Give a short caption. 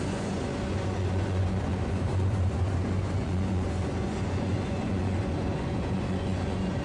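Double-stack intermodal container train rolling past, a continuous rumble and rattle of wheels on rail and swaying well cars.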